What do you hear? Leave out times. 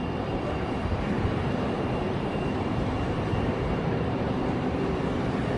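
A vehicle's steady low rumble.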